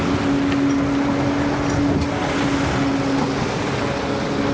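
Boat engine running steadily at one constant pitch while trolling lures, over a wash of wind and water noise.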